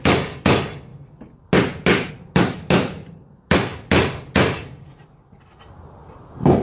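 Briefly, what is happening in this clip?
Claw hammer knocking a loose staple back down into an old wooden box: a quick run of about a dozen sharp blows.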